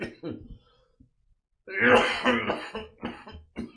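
A man's coughing fit: a few short coughs, then a longer, louder bout about two seconds in, followed by several more short coughs.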